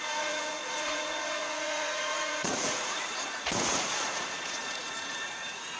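Aerial fireworks shells bursting: two loud bangs about a second apart, around two and a half and three and a half seconds in, each followed by an echoing tail.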